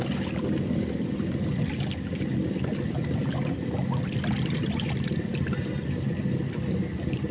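Steady low rumble of shallow seashore ambience, water and air noise, with faint scattered ticks over it.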